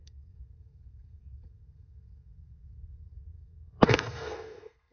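A single 158-grain .357 Magnum shot from a 3-inch Colt King Cobra revolver, about three and a half seconds in: a sharp crack that rings out and dies away over most of a second.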